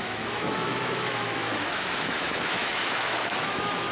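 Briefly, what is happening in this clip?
Motorboat running at sea: a steady low engine hum under the rush of water and wind buffeting the microphone.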